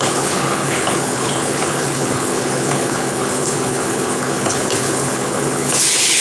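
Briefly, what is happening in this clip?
A pot of taro leaves cooking in coconut milk, stirred with a wooden spatula that knocks and clicks against the steel pot.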